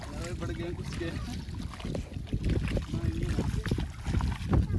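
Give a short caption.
Heavy wind buffeting the microphone in a loud, uneven rumble, with voices talking indistinctly underneath.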